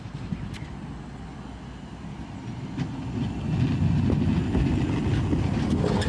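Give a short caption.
PESA 2014N Krakowiak low-floor tram approaching and passing close by.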